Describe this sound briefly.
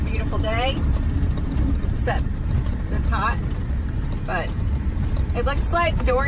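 Steady low road and engine noise inside a moving vehicle's cab, with a woman's voice talking over it for most of the time.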